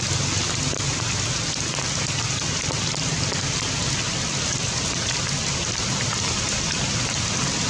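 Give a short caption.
Steady rain falling on forest leaves, a constant hiss with many small sharp drop hits, over a low background murmur.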